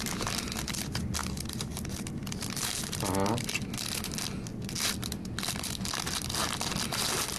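Foil trading-card pack crinkling and tearing as hands pull it open, a dense run of irregular crackles.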